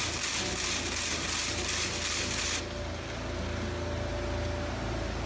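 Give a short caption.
Topping spreader running, with a steady low engine hum.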